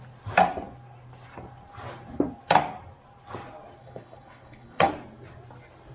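Irregular sharp knocks, a second or two apart, over a steady low machine hum.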